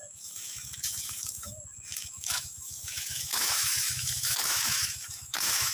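Machete hacking through grass and brush, each cut a swish with rustling leaves: a few faint cuts, then about five stronger ones roughly a second apart in the second half.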